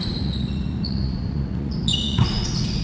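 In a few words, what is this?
basketball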